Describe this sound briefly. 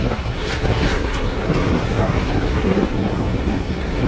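Jeep Wrangler driving over a sandy dirt trail, heard from a camera mounted on the outside of the body: wind buffets the microphone over the engine and tyre noise, with scattered knocks from bumps and stones.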